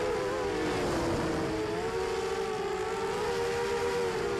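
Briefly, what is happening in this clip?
Brushless motors and propellers of a Quadrysteria Mini Mamba V2 FPV racing quadcopter, heard through its onboard camera as a loud, several-toned whine.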